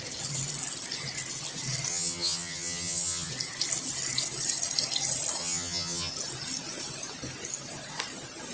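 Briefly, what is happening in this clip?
Electrolysis bath fizzing steadily as gas bubbles stream off a rusty steel putty knife under about 2 A of current, with scattered small bubble ticks. A low hum runs underneath.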